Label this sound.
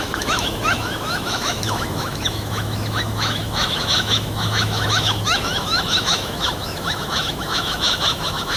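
bird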